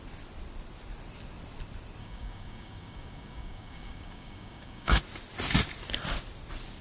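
A bow shot at a deer: one sharp, loud snap of the released bowstring about four and a half seconds in, then within a second a burst of rustling and crunching in dry leaf litter as the buck ducks the arrow and the shot misses. Faint insects trill steadily beneath.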